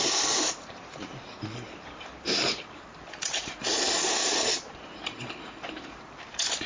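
A person slurping ramen noodles up from chopsticks in repeated loud bursts: a long slurp at the start, shorter ones around two and a half and three and a half seconds in, and two more near the end.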